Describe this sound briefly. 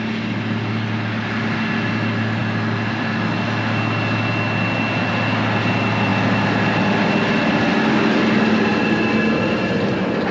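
John Deere four-wheel-drive articulated tractor's diesel engine running steadily under load, pulling a disc tillage implement through the soil; it grows louder as it passes close, fades a little.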